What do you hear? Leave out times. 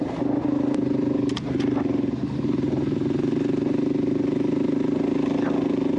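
Suzuki DR-Z400's single-cylinder four-stroke engine running under way on a dirt trail, heard close up from the bike.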